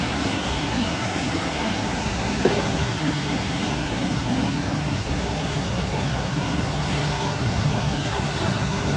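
Boeing 737 jet engines running at idle: a steady noise, with a low steady hum joining about halfway through.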